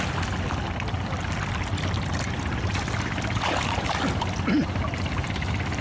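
Shallow seawater splashing and trickling around hands reaching into it to pick clams off the bottom, with one brief louder splash about three and a half seconds in.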